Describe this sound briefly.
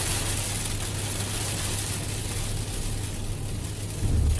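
Heavy rain and road noise heard from inside a moving car, with its engine running, as a steady wash of noise.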